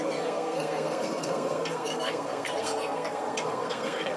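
Hand-held rotary power tool buffing the rubber inside a cut truck tyre, running steadily, with short high squeaks over it.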